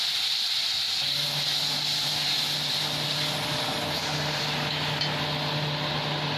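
Ground spices sizzling in hot mustard oil after a splash of water, with a flat metal spatula stirring them around a wide aluminium kadai; the sizzle eases a little toward the end. From about a second in, a steady low hum runs underneath.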